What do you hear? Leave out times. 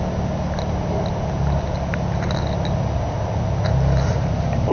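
Handling noise as a small fish is unhooked by hand with forceps.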